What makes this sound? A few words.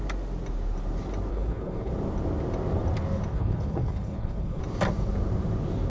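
car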